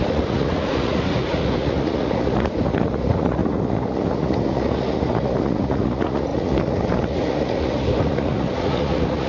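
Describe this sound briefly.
Wind noise on the microphone over the steady roll of longboard wheels on asphalt while riding.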